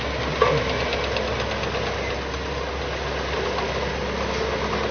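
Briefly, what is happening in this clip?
Heavy diesel plant at work.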